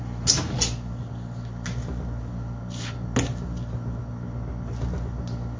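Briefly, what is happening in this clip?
A few sharp handling clicks and knocks as a gloved hand takes hold of a large glass flask.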